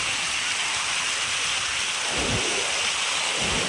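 Fast-flowing floodwater rushing and churning, a steady even wash of water noise, with a low thump about two and a half seconds in and another near the end.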